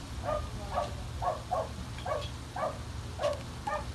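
A dog barking repeatedly, about two short barks a second.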